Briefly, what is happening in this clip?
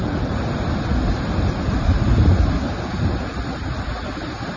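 A tall waterfall in heavy flood flow gives a steady, loud rushing of water crashing into its plunge pool.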